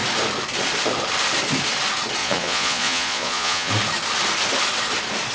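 A dense, steady barrage of many press camera shutters clicking rapidly during a handshake photo call, with faint murmuring underneath.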